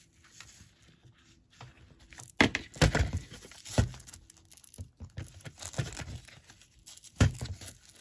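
Hook-and-loop (Velcro) strap of a toy wrist morpher being peeled apart and pressed together, with fabric and plastic handling. After a quiet start come several irregular ripping rasps, the loudest about two and a half seconds in and near the end.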